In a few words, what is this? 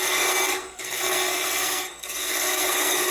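lathe scraper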